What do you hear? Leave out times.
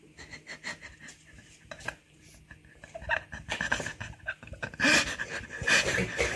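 A person breathing heavily in short, irregular pants, mixed with small clicks and rustles.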